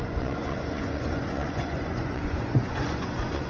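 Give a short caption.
Two robotic lawn mowers, a Husqvarna Automower 315 and a Kress RTK mower, running over grass: a faint steady hum under an even outdoor hiss.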